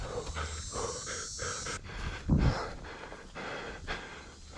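A person breathing hard while walking through brush, with footsteps falling about twice a second and one heavier thump about halfway through.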